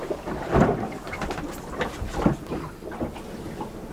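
Low rumble with irregular knocks and thumps aboard a small sportfishing boat, the loudest knocks about a second in and again past halfway.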